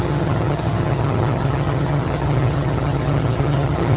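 Steady low hum of a room air conditioner running.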